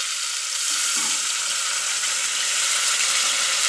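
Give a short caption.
Potato and pumpkin pieces sizzling steadily in hot oil, with ginger paste and green chillies frying in.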